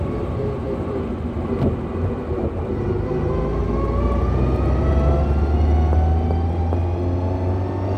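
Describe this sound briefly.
Car driving with a loud gear whine from the gearbox over the engine's hum.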